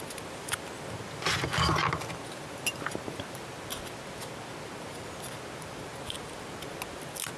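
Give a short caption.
Small tools and model parts being handled on a workbench: sparse light clicks and taps with two short bursts of rustling and scraping.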